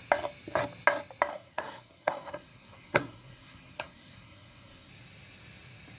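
Wooden spoon knocking and scraping against a wooden cutting board as chopped red onion is pushed off it into a pan of melted butter: a quick run of about eight knocks in the first two seconds or so, then two louder single knocks. After that only a faint steady sizzle of the butter remains.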